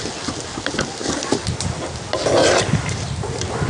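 A spatula stirring and turning soaked poha in a dark cooking pot, with scattered soft clicks and taps against the pot and a louder rasping scrape about two and a half seconds in.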